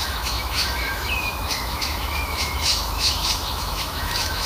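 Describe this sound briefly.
Green woodpecker nestlings begging at the nest hole: short squawky calls in runs of several, over a continuous fast train of high rasping notes.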